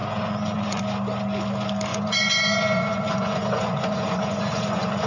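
Ginger and turmeric peeling machine running with a steady motor hum, water running through its stainless steel drum. A little under two and a half seconds in, a knock on the stainless drum rings like a bell and fades over about half a second, as rhizomes are loaded in.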